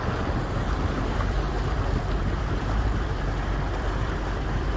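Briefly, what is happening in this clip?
Four-wheel-drive ute fording a shallow river: water rushing and splashing against the wheels and body over a low engine rumble.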